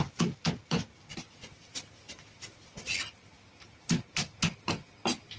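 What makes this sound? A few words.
knife chopping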